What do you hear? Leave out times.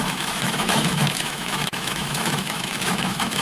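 Steady rain falling, with a constant hiss of many fine drop ticks and a steady low rumble beneath it.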